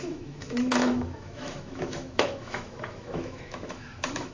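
Handling noise: scattered light clicks, taps and rubbing of small objects being moved about, with a sharp click a little past the middle and a short low hum about a second in.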